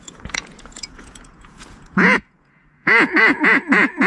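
Duck call blown to imitate a hen mallard. One loud quack comes about two seconds in, then after a short pause a quick, evenly spaced run of quacks, about four a second: a comeback call to turn a hen that is circling off back toward the decoys.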